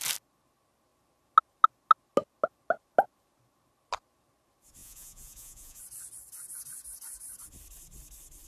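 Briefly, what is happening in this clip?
Close-up handling of cracked pressed eyeshadow and its compact. It opens with a few crackles, like plastic wrapping.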